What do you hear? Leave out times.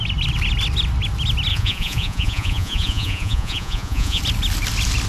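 A flock of domestic ducklings peeping, many short high peeps overlapping in quick succession, over a low steady rumble.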